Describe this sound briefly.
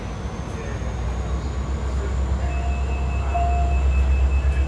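Diesel locomotives of a passing train running by, heard through a train window.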